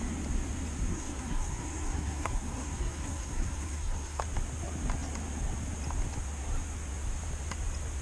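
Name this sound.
RC truck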